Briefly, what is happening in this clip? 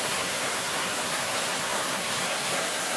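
Water of a shallow stream pouring over small rock cascades: a steady, loud rush of falling water.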